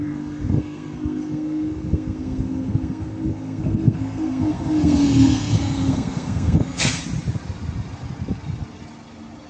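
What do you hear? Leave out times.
Single-deck bus pulling away and driving past.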